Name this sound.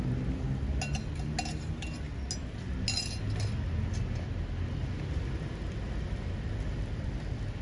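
cooking utensils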